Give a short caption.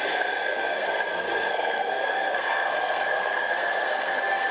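Pressure washer jet spraying underwater, picked up by a submerged camera.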